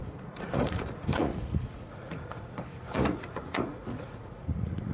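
Ram ProMaster cargo van doors being unlatched and opened: four sharp metal clunks in two pairs, with quieter handling noise between them.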